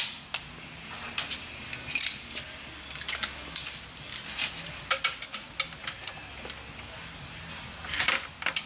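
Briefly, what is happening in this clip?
Pneumatic air hammer rattling against a tubular steel lower control arm in short bursts, driving out the nuts welded into the arm.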